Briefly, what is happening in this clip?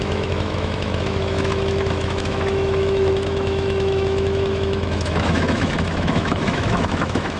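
A Bobcat skid-steer loader's engine runs steadily while its grapple carries sawmill slabs.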